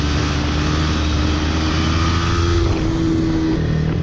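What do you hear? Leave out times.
Yamaha MT-15's 155 cc single-cylinder engine heard from on board the bike, under heavy wind rush.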